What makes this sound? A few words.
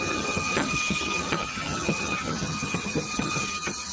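handheld vacuum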